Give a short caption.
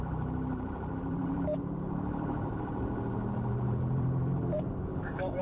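Police car siren sounding throughout, breaking into fast warbling yelps a few times, over constant road noise from a pursuing cruiser.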